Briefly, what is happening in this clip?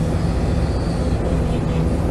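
Scale model RC excavator running as it digs.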